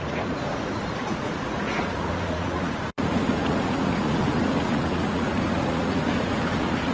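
Steady outdoor rushing noise of wind and open-air background, cut off for a split second about three seconds in.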